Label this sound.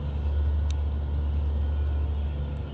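mechanical drone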